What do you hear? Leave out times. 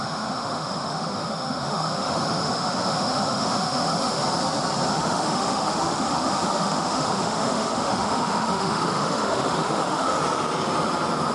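Handheld gas torch burning with a loud, steady rushing noise, its flame held against a board coated with fire-proofing.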